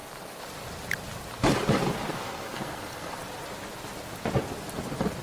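Steady rain with a loud rumble of thunder about one and a half seconds in and shorter rumbles near the end.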